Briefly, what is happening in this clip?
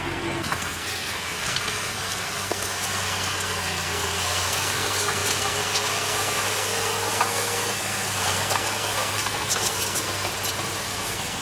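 Heavy diesel earthmoving machinery running steadily, with scattered metallic clanks and rattles.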